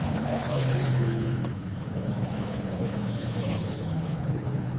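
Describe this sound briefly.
Several dirt-track race cars running hard around a dirt oval, their engines a loud, continuous drone.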